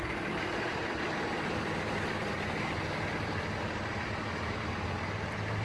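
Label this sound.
truck engine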